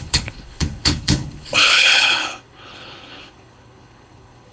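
A quick run of sharp taps and knocks, about eight in the first second and a half, then a short breathy rush of noise about two seconds in.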